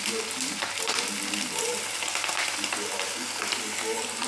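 Noodles sizzling in a hot wok as they are stir-fried, with a metal utensil clicking and scraping against the pan at irregular moments.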